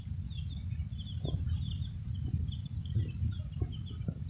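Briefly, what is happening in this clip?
Chicks peeping faintly with many short, high cheeps.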